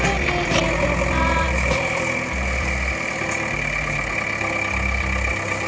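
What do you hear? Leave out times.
A vehicle engine idling steadily, with a low throb that comes and goes.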